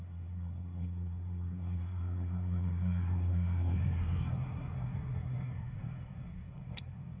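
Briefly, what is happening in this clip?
A motor vehicle's engine passing by.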